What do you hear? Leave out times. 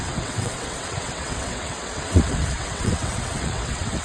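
Aber Falls, a tall waterfall falling onto rocks and a plunge pool, making a steady rushing hiss. A few short low thumps sound over it.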